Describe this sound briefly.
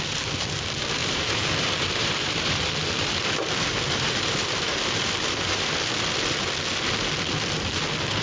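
Heavy rain drumming steadily on a car's roof and windshield, heard from inside the moving car.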